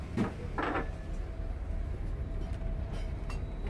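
A door thumps once about half a second in, followed by a short rattle, over the steady low drone of the ship's engines.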